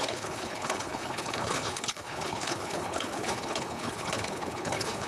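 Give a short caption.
Old stationary engines running slowly: a steady mechanical clatter with sharp, irregular clicks.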